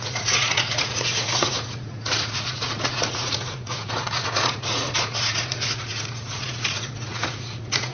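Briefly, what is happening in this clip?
Scissors snipping through construction paper as a traced handprint shape is cut out: a long, irregular run of short snips, with the paper rustling as it is turned.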